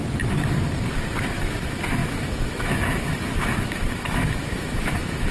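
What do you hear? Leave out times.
Wind buffeting the camera microphone, an uneven low rumble, with scattered light clicks and ticks.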